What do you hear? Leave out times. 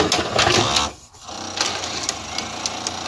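The exposed tape-transport mechanism on the underside of a Fisher FVH-4901 VCR: first a rapid run of mechanical clicks and clacks from gears and levers shifting.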